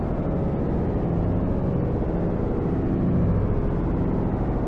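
A loud, steady, dense low droning rumble, much like an engine or heavy traffic noise.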